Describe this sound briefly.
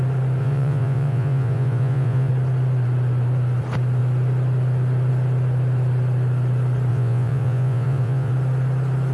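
Motorcycle engine running steadily at cruising speed, heard from on board, a loud, even low hum with road noise.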